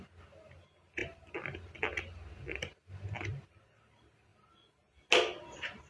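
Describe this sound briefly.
Laminated PVC ID cards handled by hand over a paper cutter: light plastic rustles and clicks.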